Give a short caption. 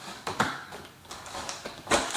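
A paring knife slitting the packing tape along a cardboard box's seam.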